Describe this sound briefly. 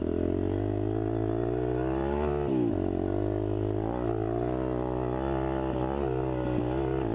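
MRF 140 RC-Z pit bike's single-cylinder four-stroke engine running under way, its revs rising and falling with the throttle.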